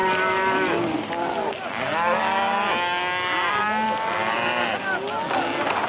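Many cattle lowing and bawling over one another, the calls overlapping, loudest about halfway through.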